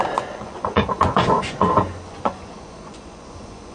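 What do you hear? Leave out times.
Scattered clicks, knocks and light metallic clatter of tools and objects being handled.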